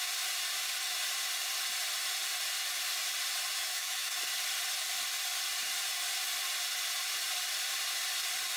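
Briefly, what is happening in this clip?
Steady, even hiss that does not change throughout.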